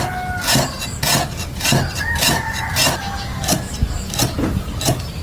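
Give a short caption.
A heavy knife chopping food on a wooden cutting board.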